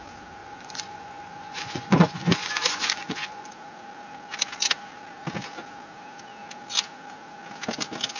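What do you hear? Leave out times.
Small clicks, rustles and taps of hands at a wooden chest, peeling the backing off self-adhesive felt pads and pressing them onto the wood.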